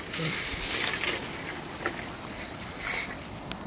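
Steady wind and water noise on an open phone microphone, with a few faint knocks and a brief low murmur of a voice about half a second in.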